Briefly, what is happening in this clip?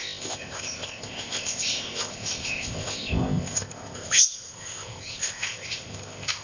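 A knife slicing and scraping as a cow's hide is worked off the carcass: scattered wet clicks and scrapes.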